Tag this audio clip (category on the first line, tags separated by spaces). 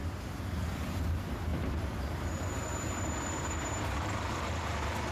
Sound effects > Vehicles
vehicle bus